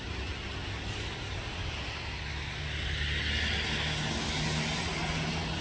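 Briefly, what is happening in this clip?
Road traffic: a steady hum of car engines with tyre hiss that swells and fades as vehicles pass.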